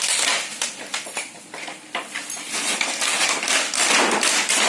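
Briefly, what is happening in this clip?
Thin plastic reflector sheet of an LED TV backlight being handled and pulled off the LED strips on the metal back panel.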